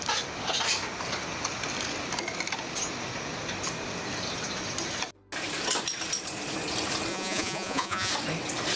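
A metal ladle stirring a liquid marinade in a stainless steel pot: the liquid sloshes and the ladle clicks against the pot, over a steady noise.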